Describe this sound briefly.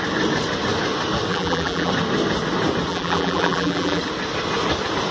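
Passenger coaches rolling slowly past, their wheels clicking over rail joints.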